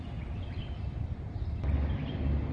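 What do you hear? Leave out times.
Outdoor background noise.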